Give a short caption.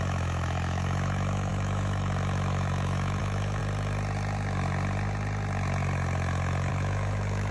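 New Holland 3630 tractor's diesel engine, with a modified fuel injection pump, running steadily as the tractor drives over a dirt track.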